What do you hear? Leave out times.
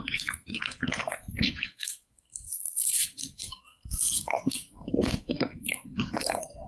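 Close-miked biting and chewing of a coated mint chocolate-chip ice cream bar, its coating crunching in many sharp crackles, with a few short pauses.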